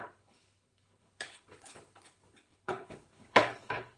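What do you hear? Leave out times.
Kitchen knife chopping bell pepper on a wooden cutting board: quick light strokes, with a few louder knocks.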